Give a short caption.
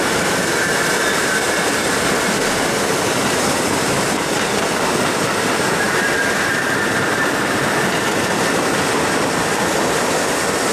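New York City subway train running on the rails.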